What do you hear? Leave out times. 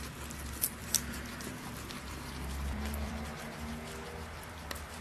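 Guinea pigs crunching raw carrot.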